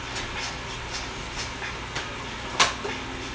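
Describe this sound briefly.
Pans and utensils clinking and knocking on the stovetop during cooking.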